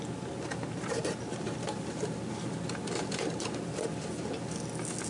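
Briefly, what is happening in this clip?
Fingers handling a cardboard chocolate box: scattered soft taps and clicks on the cardboard.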